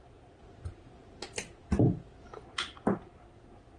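A handful of light, separate clicks and knocks from handling the plastic-and-metal airsoft replica and small tools on a tabletop, with a louder clatter at the very end.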